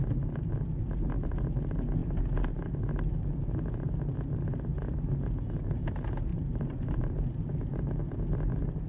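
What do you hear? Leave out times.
Car driving on a wet road, heard from inside the cabin.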